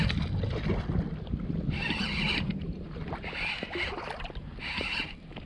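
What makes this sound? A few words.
water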